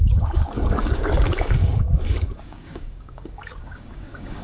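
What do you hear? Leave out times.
Wooden canoe paddle dipping and pulling through loch water from a folding canoe.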